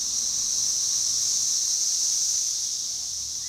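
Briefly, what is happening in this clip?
A loud chorus of 13-year periodical cicadas: a dense, steady high-pitched drone that swells and fades slowly.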